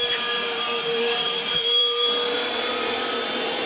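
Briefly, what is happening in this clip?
Small handheld vacuum cleaner running with a steady high whine over the rush of its airflow.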